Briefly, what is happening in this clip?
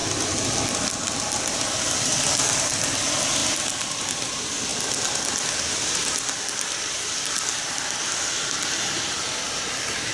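N-gauge model trains (Keihan 1000 and 7200 series) running on track: a high motor and wheel whir with rapid irregular clicking of the wheels over the rail joints, growing steadily louder as a train comes round toward the camera.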